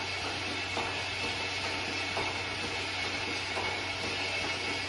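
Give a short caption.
Automatic lighter-fluid filling and capping line running: a steady machine hiss over a low hum, with frequent small clicks and knocks from the machinery.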